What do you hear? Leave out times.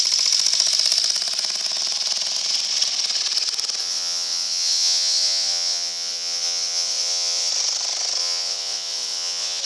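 Vintage and classic motorcycle engines running as the bikes ride one after another through a shallow ford, with water splashing under the wheels. The sound swells several times as each machine passes.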